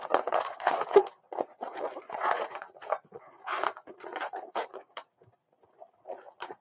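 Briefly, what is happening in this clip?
Long pink latex modelling balloons twisted and squeezed by hand, squeaking and rubbing in bouts.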